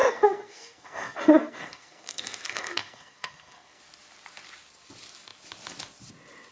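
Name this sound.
fizzing reaction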